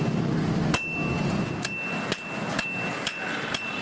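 Hand hammer forging a red-hot steel knife blade, made from bearing steel, on an anvil: about six sharp blows that come closer together toward the end, with the anvil ringing on a high, steady note between them.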